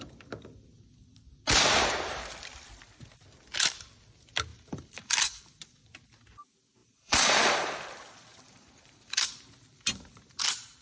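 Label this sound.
shotgun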